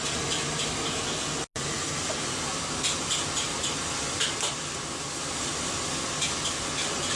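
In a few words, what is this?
frying griddle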